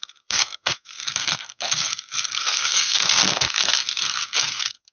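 Scissors cutting through a plastic mailer bag, with the plastic crinkling as it is cut. The sound comes as a run of short crackly snips, a few separate ones at first, then a denser stretch through the middle, ending in a short pause.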